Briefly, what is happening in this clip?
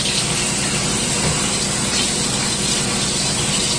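Kitchen sink tap running with splashing as hands are washed under it.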